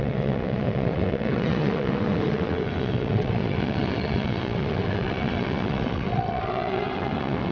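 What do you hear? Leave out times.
Electric-locomotive-hauled passenger train passing through the station.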